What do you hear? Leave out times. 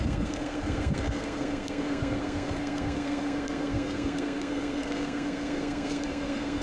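Long-distance passenger coaches rolling past on the rails, a steady running noise with a steady hum.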